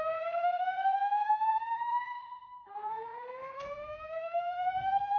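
Fire alarm speaker strobes from a Notifier NFS2-640 voice evacuation system sounding a slow whoop tone. A rising whoop tops out and stops about two and a half seconds in, and the next whoop begins climbing straight after.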